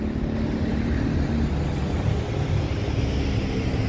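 Steady street traffic noise: a motor vehicle's engine running with a low hum.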